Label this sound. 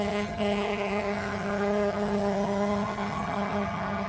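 traffic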